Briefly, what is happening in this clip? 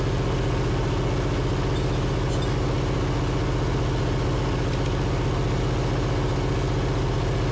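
Oliver 1850 tractor engine pulling a chained log.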